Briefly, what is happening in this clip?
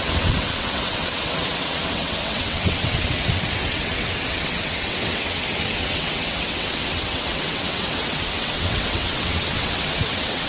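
Steady rush of a 75-metre waterfall falling into its plunge pool: an even, unbroken noise of falling water.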